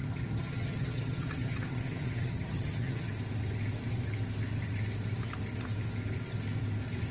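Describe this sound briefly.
A metal spoon clicking lightly against a stainless steel serving plate a few times as sauce is spooned over fried fish, over a steady hiss and low hum.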